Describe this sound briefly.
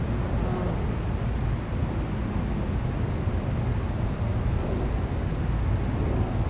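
Insects chirping in a steady chorus.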